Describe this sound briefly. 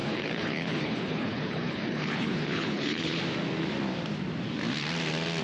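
Racing ATV (quad) engines running hard on a motocross track, their pitch rising and falling as they accelerate and shift, with more than one engine heard at once.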